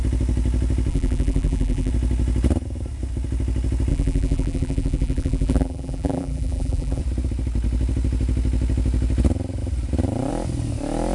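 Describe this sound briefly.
Kawasaki Ninja 250R's parallel-twin engine through a Musarri slip-on exhaust, idling steadily.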